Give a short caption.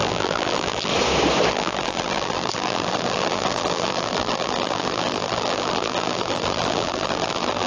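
Steady rush of running creek water.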